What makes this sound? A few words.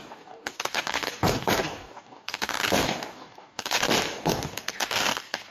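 fireworks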